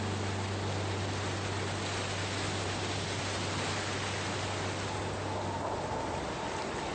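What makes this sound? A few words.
ocean waves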